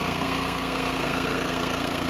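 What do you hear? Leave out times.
Eagle gas-powered air compressor running: its Honda 5.5 hp single-cylinder engine runs steadily, driving the twin-cylinder pump.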